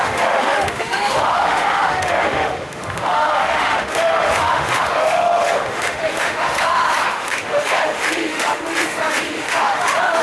Sound Recording of the demonstration against the murder of Marielle Franco a few days ago.
Recorded on Avenida Paulista in Sao Paulo, on 15th of March.
Recording by a ORTF Schoeps CCM4 setup on a Cinela Suspension+windscreen.
Recorded on a Sound Devices 633
- Bela Vista, São Paulo - SP, Brazil, 15 March 2018